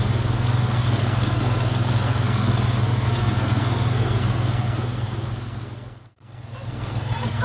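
Truck engine idling with a steady low hum, mixed with water from the heat-exchanger hose running into a bucket. The sound fades out briefly about six seconds in, then comes back.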